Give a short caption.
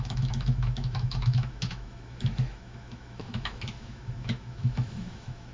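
Typing on a computer keyboard.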